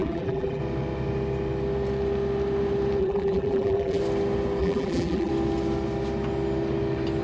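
Yanmar excavator's diesel engine and hydraulics running steadily with a constant hum, heard from inside the operator's cab while the machine digs and swings.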